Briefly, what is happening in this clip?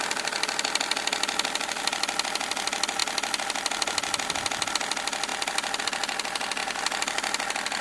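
BMW E39 530d straight-six diesel idling with a fast, even ticking rattle from the front of the engine. The owner can't tell whether the noise is the timing chain or a pulley in the belt drive.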